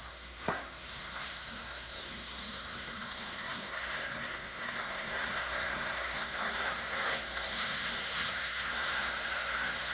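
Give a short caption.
Instant Pot Duo Evo Plus electric pressure cooker hissing steadily as steam escapes while it heats with water in it, the hiss slowly growing louder.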